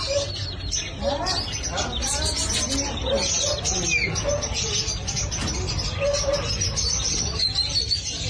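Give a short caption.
Many small cage birds chirping and twittering at once, without a break.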